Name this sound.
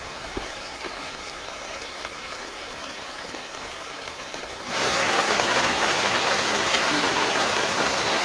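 rain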